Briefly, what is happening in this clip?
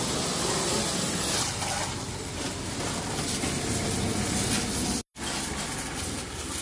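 High-pressure car-wash jet spraying water onto a car's wheels and body.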